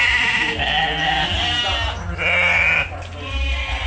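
A flock of sheep bleating, several overlapping long, wavering calls, with the loudest, highest bleat about two to two and a half seconds in.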